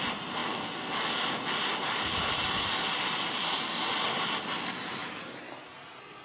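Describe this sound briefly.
MAP gas torch flame hissing steadily as it heats a copper tank seam for soft soldering.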